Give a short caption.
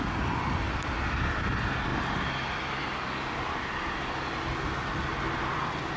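Steady aircraft engine noise with a low rumble, mixed with gusts of wind on the microphone.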